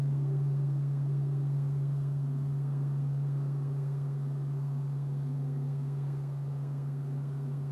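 Bronze Buddhist temple bell (bonshō) humming on after a strike: one deep steady hum with fainter higher tones above it, slowly fading.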